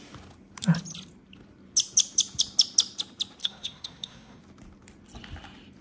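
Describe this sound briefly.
A six-day-old hand-reared nestling begging as it is spoon-fed.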